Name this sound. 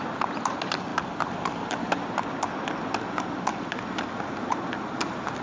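horse hooves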